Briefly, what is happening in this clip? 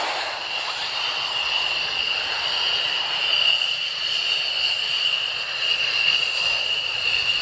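F-16 fighter jet's single turbofan engine on landing approach and rollout.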